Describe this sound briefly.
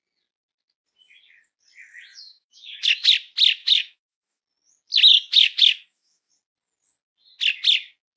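Asian pied starling (jalak suren) calling.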